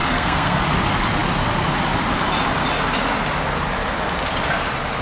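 Town street noise: a steady rumble of road traffic, a little louder about a second in and slowly easing off.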